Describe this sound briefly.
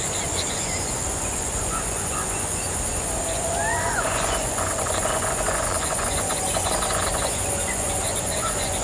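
Steady high-pitched insect chorus.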